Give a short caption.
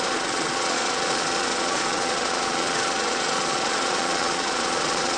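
Film projector running: a steady mechanical whir with a few constant tones and an even, repeating pulse underneath.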